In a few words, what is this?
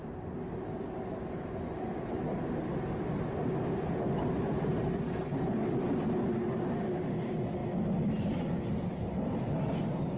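freight train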